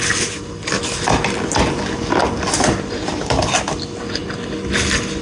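Close-up chewing of crunchy salad (lettuce and fried onions) with the mouth closed: a run of crisp crunches about a half to three and a half seconds in. Near the end, a sharp click of the fork against the plastic salad bowl.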